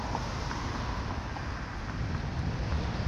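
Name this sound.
freight train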